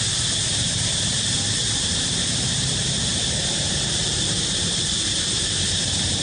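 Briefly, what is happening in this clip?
Chorus of cicadas buzzing loudly and without a break, a high, even drone with a low rumble underneath.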